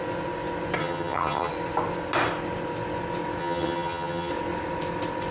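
A few short knocks and clinks against a non-stick frying pan as dry vermicelli is put in and pressed around by hand, the loudest about two and a half seconds in. A steady faint hum runs underneath.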